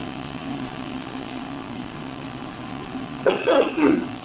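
A man coughs three times in quick succession about three and a half seconds in, over the steady low hum of an old recording.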